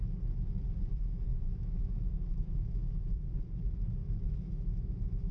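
Steady rumble of a car driving on a wet road, heard inside the cabin: low road and engine noise with a fainter tyre hiss over it.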